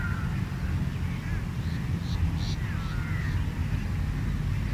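Birds calling over a steady low rumble: short repeated calls, a pair of them in the middle, and thin whistled chirps that slide in pitch.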